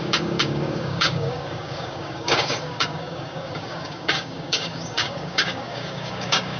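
A metal utensil clacking and scraping against a steel wok as vegetables are stirred. There are about a dozen sharp, irregular knocks.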